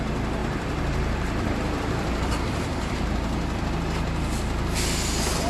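Truck's diesel engine running low and steady as it reverses slowly up to the trailer, then a short hiss of compressed air near the end as the air brakes are applied to stop it.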